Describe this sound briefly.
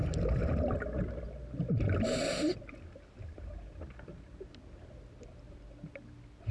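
Scuba diver breathing through a regulator underwater.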